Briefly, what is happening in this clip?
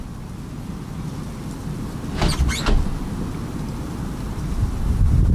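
Handling noises inside a car.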